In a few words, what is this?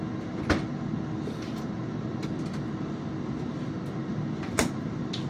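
room tone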